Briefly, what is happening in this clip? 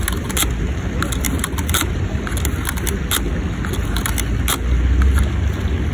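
Mamiya RB67 Pro-S 120 film back being wound by hand.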